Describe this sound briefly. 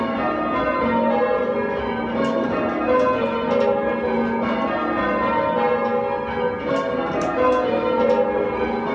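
Ring of eight Taylor church bells rung full circle by hand in change ringing, heard from the ringing room below, with one bell striking after another in a steady, continuous pattern.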